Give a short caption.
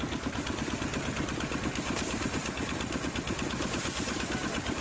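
Concrete mixer running: its small engine chugging at a steady, fast, even beat while the drum turns with wet concrete inside.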